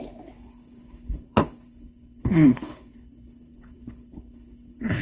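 A person in pain from the burn of a hot pepper: a sharp knock about one and a half seconds in, then a short groan that falls in pitch, and a loud breath out near the end, over a faint steady hum.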